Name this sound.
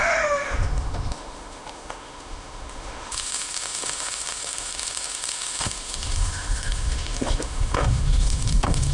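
rooster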